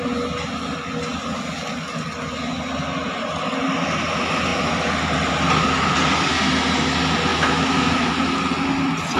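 JCB JS205 tracked excavator working: its diesel engine runs steadily under load with a hydraulic whine as the machine digs, lifts a bucket of earth, swings and dumps it. The whine grows louder about five and a half seconds in.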